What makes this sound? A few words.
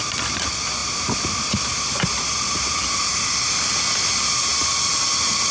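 drone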